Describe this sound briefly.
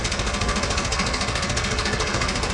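EMD G12 diesel-electric locomotive's two-stroke V12 567 engine idling loudly with a fast, uneven, Harley-Davidson-like beat.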